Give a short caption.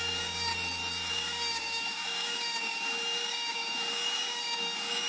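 Electric trim router running with a steady high whine while its bit cuts a slot into the edge of a wooden board.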